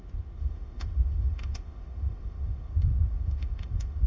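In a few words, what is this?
pistol handling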